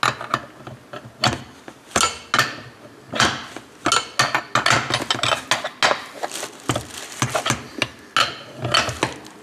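Steel combination wrenches clinking and clicking irregularly against each other and against the bolt on a chainsaw crankshaft end, as the crankshaft is worked into the crankcase. The sharpest clank comes right at the start.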